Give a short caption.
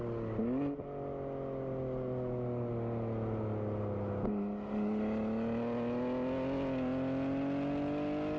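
BMW G80 M3's 3.0-litre twin-turbo inline-six, breathing through a non-resonated single midpipe, driven hard on track with the manual gearbox.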